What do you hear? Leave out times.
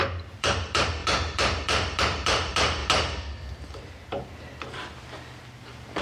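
Brass hammer tapping parts of a Z22 distributor down into its housing.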